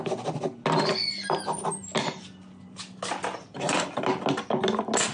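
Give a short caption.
Irregular clinks and knocks of small hard objects being handled and set down on a workbench.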